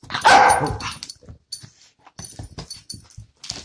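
A Cavalier King Charles spaniel barks once, loudly, about half a second in while playing tug for a stuffed toy. Faint scuffling and small clicks of the play follow.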